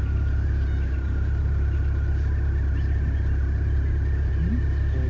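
A motor vehicle's engine idling: a steady low rumble throughout, with a faint thin steady whine higher up.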